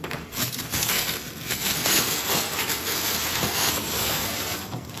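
Rustling and crinkling of a glossy black travel bag and its packaging being handled and opened out, a dense run of small crackles that dies down near the end.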